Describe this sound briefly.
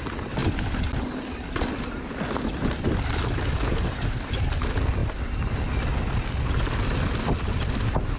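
Wind buffeting the microphone over the rumble of mountain bike tyres rolling fast on a dirt trail, with many small knocks and rattles from the bike over the rough ground.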